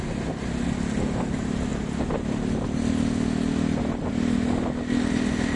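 Motorbike and scooter engines running with a steady hum in dense traffic, with wind rumbling on the microphone.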